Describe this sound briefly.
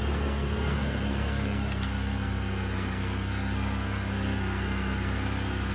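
Can-Am ATV engine running steadily under load while it breaks trail through deep snow on chained tyres.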